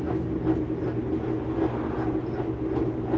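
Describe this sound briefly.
Mabe top-load washing machine running a test after its wash basket was refitted: a steady motor hum with continual light clicking and clatter.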